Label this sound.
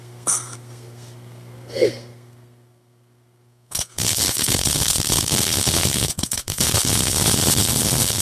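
MIG welder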